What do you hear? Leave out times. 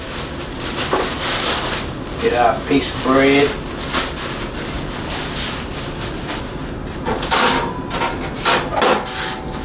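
Dishes and kitchen utensils clattering on a countertop as food is prepared: a handful of separate sharp knocks and clinks.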